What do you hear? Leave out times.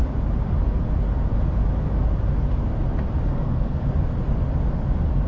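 DAF truck driving along, its engine and tyres making a steady low drone with no change in pace.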